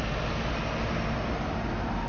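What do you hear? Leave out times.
Buses running close by.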